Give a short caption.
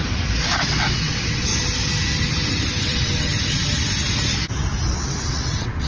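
Aerosol spray paint can spraying onto a wall in several long bursts of hiss.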